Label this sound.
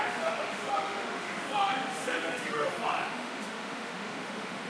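voice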